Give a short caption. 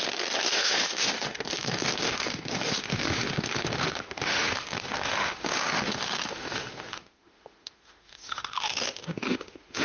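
Eating sounds: biting and chewing french fries.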